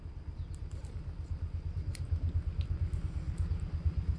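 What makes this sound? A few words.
wind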